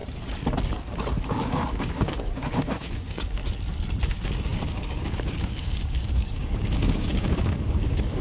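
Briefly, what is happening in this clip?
Wind rushing over a GoPro's microphone during a fast downhill mountain-bike descent, with the tyres on dirt and rock and the Nukeproof Mega 290's chain and frame rattling and clattering continuously over rough ground.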